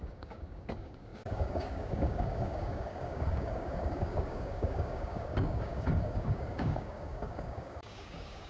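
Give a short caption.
Narrow-gauge steam locomotive pulling away.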